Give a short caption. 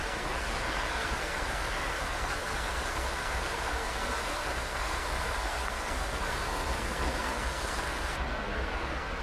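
Steady machinery noise from a berthed destroyer: a constant hiss with a low rumble underneath and a few faint steady whines, the sound of shipboard fans and generators running alongside the wharf.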